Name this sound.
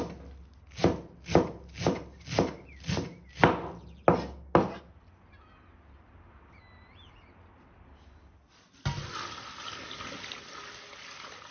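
food preparation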